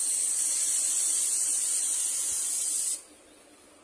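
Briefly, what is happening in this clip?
Airbrush spraying paint in three bursts of high hiss.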